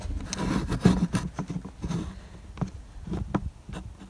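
Irregular rustling and scraping right at the microphone, with scattered clicks and knocks, loudest about a second in: close movement noise.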